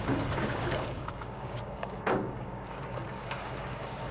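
CB90 assault craft's engines running at a low, steady idle, with water noise and one sharp knock about two seconds in.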